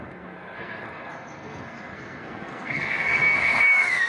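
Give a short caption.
Distant car engines droning around the circuit.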